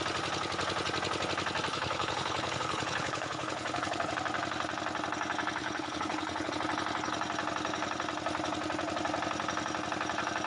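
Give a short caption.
Hand-cranked single-cylinder diesel generator engine running steadily with a fast, even firing beat, freshly started after standing unused for a long time.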